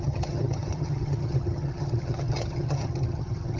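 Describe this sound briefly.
Motorcycle engine running steadily under way, with rattling clatter.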